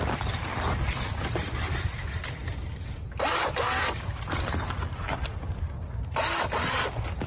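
Hand pruners cutting through desert willow branches: two pairs of short, loud cuts, one pair about halfway through and another about three seconds later, with leaves and twigs rustling softly in between.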